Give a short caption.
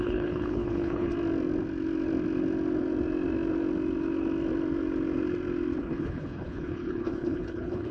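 Off-road vehicle engine running at steady revs while riding a rough trail.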